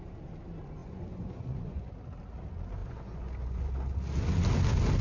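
Low road rumble inside a car cabin driving on a wet road. Near the end it switches suddenly to a much louder, steady noise of heavy rain pounding on the car.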